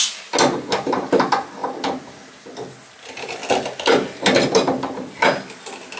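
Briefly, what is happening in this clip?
Irregular metal clicks, taps and scrapes as a toilet's water supply-line nut is threaded onto the angle stop valve and tightened with tongue-and-groove pliers.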